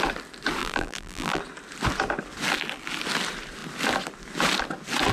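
Footsteps walking through dry mountain grass, a crisp rustle with each step, about two steps a second.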